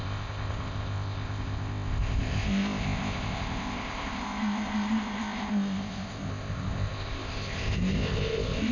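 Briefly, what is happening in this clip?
Diesel engine of a Crane Carrier (CCC) garbage truck with a Wittke manual side-loader body, idling steadily.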